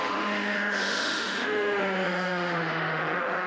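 A man imitating a diving jet fighter with his voice into a microphone: one long droning tone that slowly falls in pitch, with a hiss about half a second in.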